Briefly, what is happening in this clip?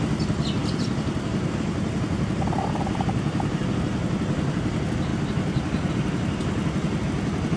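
Steady low rumble, with a few faint short chirps now and then.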